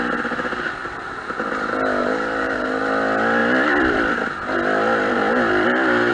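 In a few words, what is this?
dirt bike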